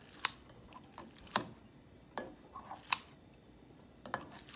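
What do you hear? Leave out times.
Kitchen scissors snipping soft boiled glass noodles in a bowl.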